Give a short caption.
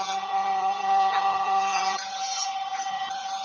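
A power tool working wood: a steady motor tone under a scraping, rasping noise that comes and goes.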